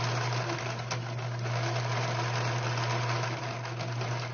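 Electric sewing machine running steadily, stitching through layers of cotton mask fabric, with a continuous motor hum under the needle's fast even clatter.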